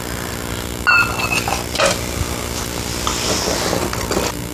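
A utensil clinking against a mixing bowl as cake batter is beaten by hand: three separate clinks, the first about a second in with a brief ring, the last near the end.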